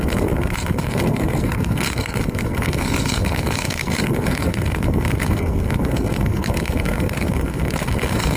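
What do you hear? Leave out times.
Steady wind noise and road rumble picked up by a camera riding on a moving road bicycle on asphalt.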